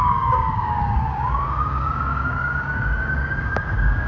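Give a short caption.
Fire engine siren on a slow wail.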